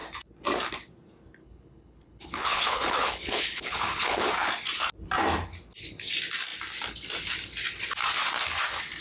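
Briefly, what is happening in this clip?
A cardboard box unboxed by hand on a wooden table.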